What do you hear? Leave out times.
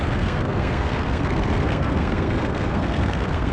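Heavy wind rush buffeting the microphone on a KTM motorcycle cruising at about 60–70 km/h, with the engine running underneath.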